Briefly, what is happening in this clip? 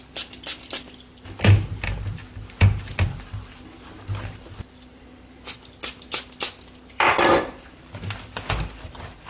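Microfibre cloth rubbing and wiping over a laptop's screen, keyboard and plastic lid in runs of short strokes.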